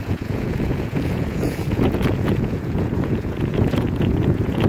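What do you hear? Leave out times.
Wind rushing over the microphone of a moving kick scooter, a steady low rumble, with tyres rolling over a wet dirt road. Scattered sharp clicks and crunches come from the wheels and gear.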